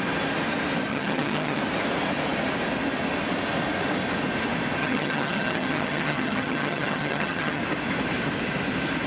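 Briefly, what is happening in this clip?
Freight train's covered hopper cars rolling past close by: a loud, steady rumble of steel wheels on the rails, with faint thin high tones running through it.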